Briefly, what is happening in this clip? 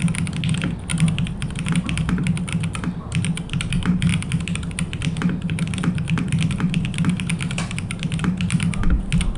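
Continuous typing on a Prophet custom mechanical keyboard: lubed Opblack switches with Cherry top housings on a polypropylene plate with no foam, under PBT keycaps, giving a dense run of key clacks.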